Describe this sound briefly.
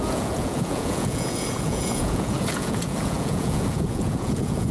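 Wind buffeting the microphone over the rush of water along the hull of a sailboat moving through choppy sea.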